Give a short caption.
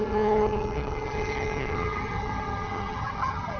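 Electric motor and propeller of an FPV model airplane running at full throttle on launch and climb-out: a steady whine that slowly fades as the plane flies off.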